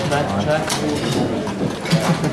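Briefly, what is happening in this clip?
Poker card room ambience: indistinct chatter of many players, with a few sharp clicks at the table from chips and cards.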